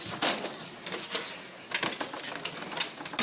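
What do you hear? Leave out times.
Scattered sharp knocks and creaks of a wooden fence and its lattice being climbed and stood on.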